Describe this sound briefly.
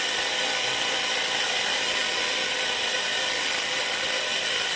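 JPT MOPA M7 100W 3D fiber laser marking machine deep-engraving aluminum.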